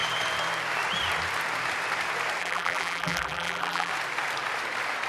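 Concert audience applauding steadily, with a few whistles near the start.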